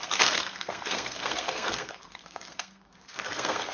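Plastic sweet bag crinkling and rustling as it is handled. It is loudest in the first second, dies away briefly about three seconds in, then rustles again.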